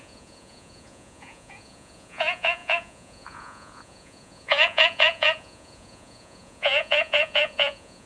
樹蛙亭, 南投縣埔里鎮桃米里 - Frogs chirping
Frogs chirping
Zoom H2n MS+XY
Nantou County, Puli Township, 桃米巷29-6號, 10 August, 22:23